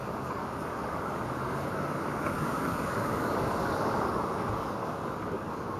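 Street traffic noise: a car drives past, the steady road noise swelling loudest about three and a half seconds in and then easing off.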